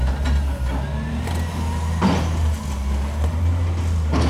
Ha'Carmel, Tel Awiw, Izrael - muggy soiree at Shuk Ha'Carmel I
muggy soiree at Shuk Ha'Carmel
July 2015
no-cut